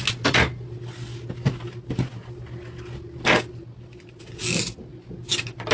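Scattered taps, clicks and short rustles of hands handling and turning a felt craft piece on a wooden tabletop, the loudest about half a second in, over a faint steady low hum.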